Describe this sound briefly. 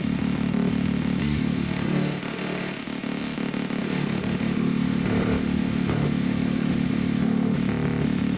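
Audio signal played through a one-transistor DIY resonant low-pass filter, coming out as a steady, bass-heavy low drone with scattered clicks while the filter's knob is turned.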